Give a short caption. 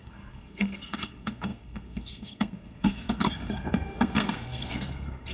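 Domestic chickens clucking.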